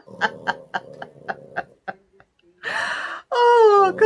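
A woman laughing hard: a run of short breathy laugh pulses, about four a second. After a brief pause comes a long gasping breath in, near the three-second mark.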